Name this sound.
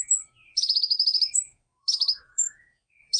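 sunbird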